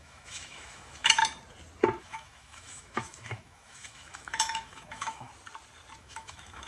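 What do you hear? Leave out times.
Metal clinks and taps of a wrench and bolts against the flywheel of a 1928 Chrysler inline-six engine, some strikes leaving a short ringing note.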